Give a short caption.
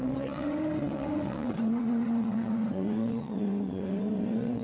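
Nissan 350Z's V6 engine through a loud aftermarket exhaust, heard from inside the cabin, held high in the revs with its pitch rising and dipping, broken by several abrupt cuts.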